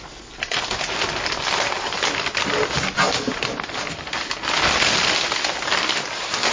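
Clear plastic bag crinkling and rustling as it is handled and pulled off the antenna tuner, loudest about four and a half seconds in.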